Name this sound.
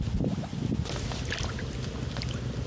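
water splash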